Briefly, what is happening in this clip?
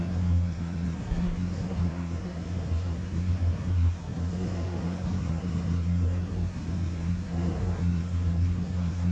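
Conveyor-belt lift running with a steady low hum inside a corrugated metal tunnel, with faint voices now and then.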